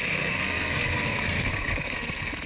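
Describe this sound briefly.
Yamaha YZ450F dirt bike's single-cylinder four-stroke engine under way, heard on board.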